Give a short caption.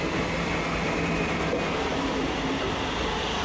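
Renfe Cercanías electric commuter train running in along the platform and slowing to a stop, with the rumble of wheels on the rails and shifting whining tones from the train.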